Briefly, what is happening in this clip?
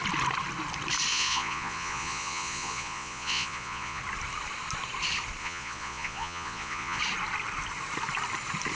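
Scuba regulator breathing heard underwater: three loud rushes of exhaled bubbles.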